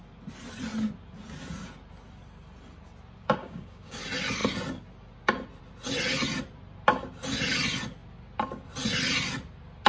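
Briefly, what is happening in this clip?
Small wooden box plane stroked by hand across the edges of a padauk box, flushing out slight misalignments.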